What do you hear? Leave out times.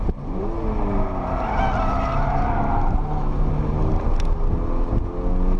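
Toyota GR86's 2.4-litre flat-four engine driven hard, heard from inside the cabin over heavy road and wind noise. The revs climb and fall through upshifts and downshifts.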